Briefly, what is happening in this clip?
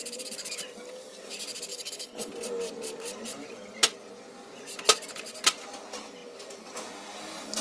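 Handling noise from a turbo wastegate actuator's diaphragm housing being turned and worked by hand on a workbench.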